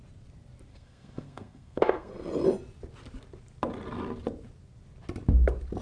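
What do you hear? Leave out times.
Hammer taps on a flooring pull bar and wooden block, knocking an OSB-topped subfloor panel's tongue and groove tight against the wall: a few separate knocks.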